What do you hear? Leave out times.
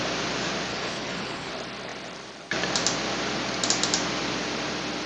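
A few faint clicks of a computer mouse and keyboard over near-silent room tone.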